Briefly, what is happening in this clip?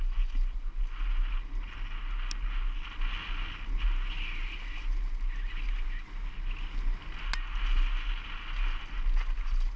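Wind buffeting the microphone of a camera on a mountain bike riding down a rough dirt trail, with the rattle and scattered sharp knocks of the bike over the ground.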